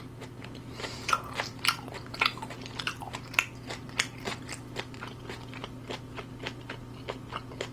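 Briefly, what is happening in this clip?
A person chewing and biting crunchy food close to the microphone: dense, irregular wet crunches and smacks.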